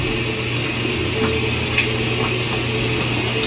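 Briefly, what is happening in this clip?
Steady hiss with a soft low bump and a few faint clicks as a dropped plastic lid is picked up and handled.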